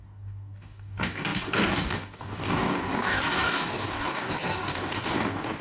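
Dry dog kibble poured from a bag into an empty stainless steel bowl: a dense rattle of pellets hitting metal and each other, starting about a second in and at its loudest in the middle.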